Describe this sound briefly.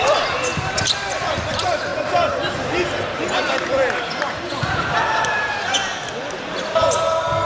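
Volleyball being struck and landing several times with sharp slaps, amid players' shouted calls echoing in a large gymnasium.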